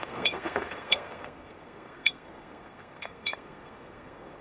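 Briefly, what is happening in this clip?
Stainless steel frying pan clinking lightly as it is handled.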